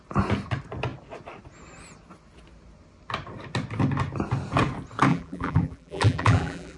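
Hard plastic PSA graded-card slabs clicking and clacking against one another as they are slid, gathered and stacked on a table. The clacking pauses about one and a half seconds in, then comes back as a dense run of clicks.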